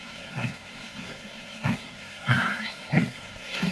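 Soft footfalls of a slow walk on a folding treadmill's belt, a low thud about every two-thirds of a second, with a faint breath about two and a half seconds in.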